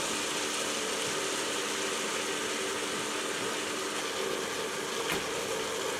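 Ultra Mini 1.25 L tabletop wet grinder running: its motor turns the stainless steel drum against the conical grinding stones, working soaked rice, millet and dal with water into idli batter. A steady hum over an even rushing noise.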